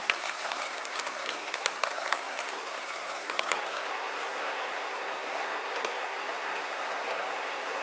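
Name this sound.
river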